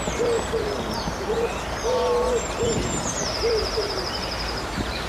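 Birds calling: a series of about seven short, low hoots, with faint high chirps and a rapid high trill about three and a half seconds in.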